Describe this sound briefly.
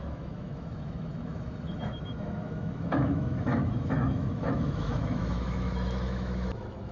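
Stryker eight-wheeled armoured vehicle's diesel engine running as it drives down a cargo ship's steel ramp.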